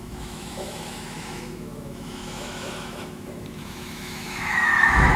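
A person breathing, with soft breaths in the first few seconds, then a loud breath out through the nose with a whistling tone about five seconds in.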